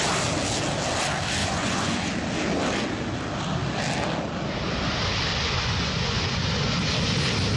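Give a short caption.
McDonnell Douglas F-4 Phantom's twin J79 turbojets: first a steady high-pitched whine.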